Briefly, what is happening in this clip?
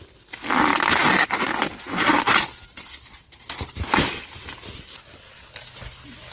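Corn leaves and stalks rustling, crackling and tearing as they are pushed through and handled, in irregular bursts with several sharp snaps.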